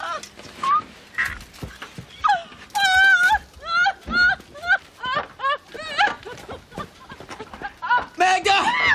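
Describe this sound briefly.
A woman whimpering and wailing in fear: short, high, wavering cries in quick succession.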